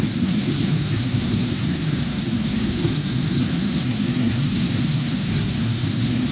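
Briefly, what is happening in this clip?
Steady rushing of Brooks Falls: water pouring over a low river waterfall into churning rapids, an unbroken wash of noise with no change in level.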